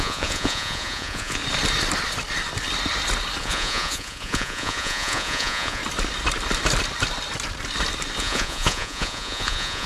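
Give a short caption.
Skiing down a groomed slope: edges scraping and carving on the snow in uneven surges, with wind rumbling on the microphone.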